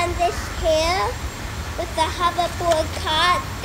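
A child's high voice singing without clear words, in short phrases of held and gliding notes, over a low steady background rumble.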